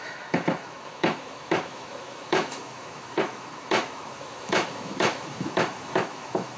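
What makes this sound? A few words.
pry bar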